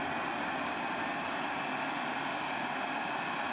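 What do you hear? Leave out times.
Boeing 747SP's four jet engines running at taxi power as the airliner rolls past: a steady jet noise with several held high whining tones.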